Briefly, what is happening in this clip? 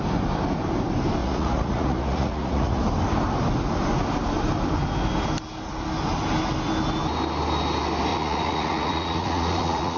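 Jet airliner engines running loud and steady as aircraft climb out and taxi. The noise changes abruptly a few times where the footage cuts from one aircraft to the next.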